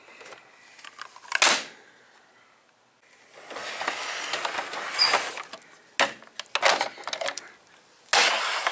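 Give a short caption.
Plastic action figures and toy trucks being handled and knocked together: a series of sharp clacks and knocks.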